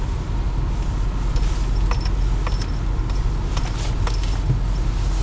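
The 6.4 litre Power Stroke turbo diesel of a 2008 Ford F-250 running low and steady, heard inside the cab as the truck drives off, with light metallic jingling clicks over it between about a half and four and a half seconds in.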